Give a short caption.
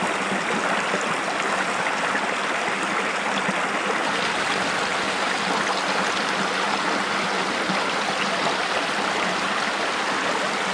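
Shallow spring-fed stream running over rocks and through waterweed into a pool: a steady rushing and burbling of water.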